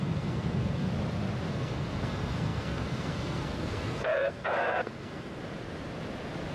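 Steady low rushing rumble of distant F-16 jet engines from the formation, mixed with wind on the microphone. About halfway through come two short, loud, high-pitched cries.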